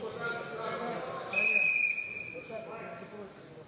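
Referee's whistle blown once, a steady shrill note lasting just under a second, about one and a half seconds in, over men's voices in the hall.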